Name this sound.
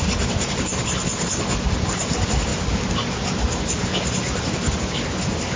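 coloured pencil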